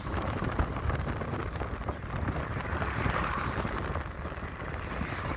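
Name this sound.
traffic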